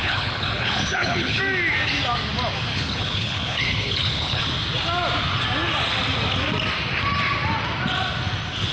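Basketball game on a hardwood gym floor: a ball bouncing, sneakers squeaking in short chirps, and players' and spectators' indistinct voices echoing in the hall.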